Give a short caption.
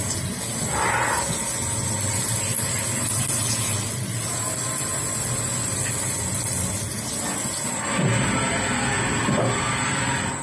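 CNC mill rigid peck tapping an M14x2 thread under flood coolant: a steady hiss of coolant spraying over a constant high machine whine.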